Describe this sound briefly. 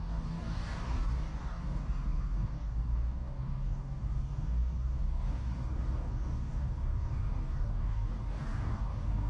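Steady low road and engine rumble of a Mercedes-Benz E-Class driving through city streets.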